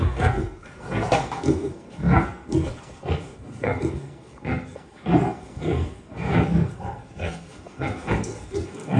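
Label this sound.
pig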